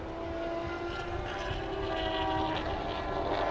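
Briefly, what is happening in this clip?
Turismo Carretera race car engines running at speed on track.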